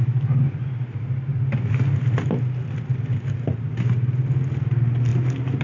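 Steady low mechanical hum, with two sharp knocks a little over a second apart as cigarette cartons are handled.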